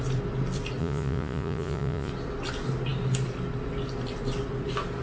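Close-up chewing with scattered small wet mouth clicks from someone eating raw toro tuna, over a steady low hum.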